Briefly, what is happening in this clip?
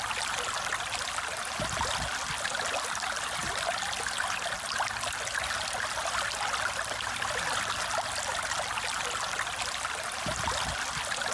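Aquarium aerator's stream of air bubbles rising and breaking at the surface, a steady bubbling trickle of water. A few soft low thumps are heard a few times along the way.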